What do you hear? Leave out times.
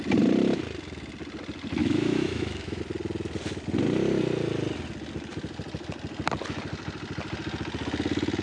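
Small single-cylinder engine of a trail-modified Honda Wave 125 motorcycle being ridden off-road.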